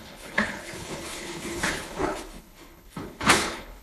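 An adjustable weight bench being hauled across a rubber-matted floor: a few knocks and scrapes, then a louder clatter about three and a half seconds in as it is set down.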